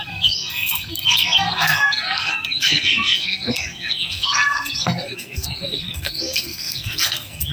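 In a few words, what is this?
bird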